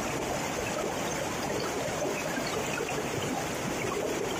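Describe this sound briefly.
Water of a small river flowing steadily.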